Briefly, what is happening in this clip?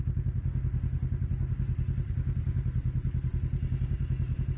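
Side-by-side UTV engine running steadily with a deep, even hum.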